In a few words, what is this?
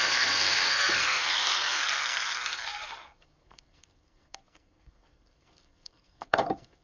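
chainsaw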